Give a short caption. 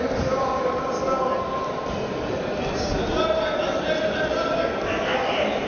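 Unclear shouting voices echoing in a large sports hall, from coaches and spectators.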